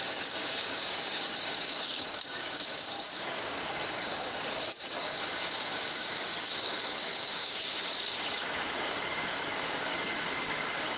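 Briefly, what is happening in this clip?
CNC double-spindle deep-hole drilling machine running, its two opposing drills cutting into a metal workpiece from both ends under flood coolant: a steady, dense machining noise with a thin high whine.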